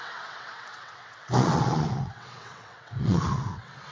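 Audience laughter dying away, then two loud, breathy sighs into a handheld microphone, about one and a half seconds in and again near three seconds.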